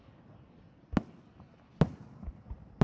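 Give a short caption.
Fireworks display.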